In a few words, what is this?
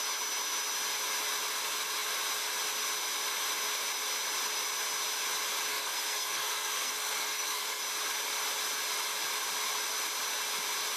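electric sander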